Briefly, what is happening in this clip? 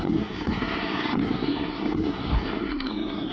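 Fireworks display: a rapid series of sharp bangs throughout.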